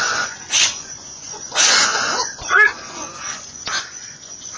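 Black-crowned night heron giving a single loud, harsh 'quok' call about halfway through, with quieter hissing noise before and after it.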